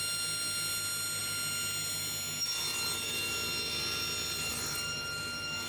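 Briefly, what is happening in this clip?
Table saw running at full speed with a steady high whine, its blade tilted for 45° mitres, cutting through short wooden box sides several times on a mitre sled: each cut adds a brief noisy rasp over the whine.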